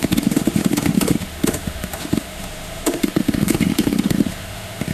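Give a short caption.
Typing on a computer keyboard: rapid, irregular key clicks in bursts, over a steady hum.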